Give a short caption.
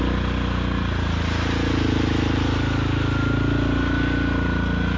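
ATV engine running under changing throttle while being ridden, its pitch rising and falling.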